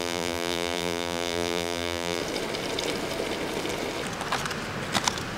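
Water simmering in a lidded stainless steel pot over a campfire: a faint, fine fizzing hiss, with a few sharp crackles in the last couple of seconds.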